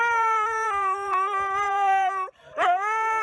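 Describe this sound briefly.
Husky howling.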